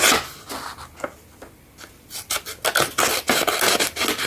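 Small scissors of a Rocktol SK02 multitool cutting a sheet of paper: a rustle of the sheet first, then from about halfway a quick run of snips, about four or five a second.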